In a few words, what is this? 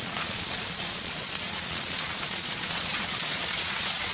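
forest ambience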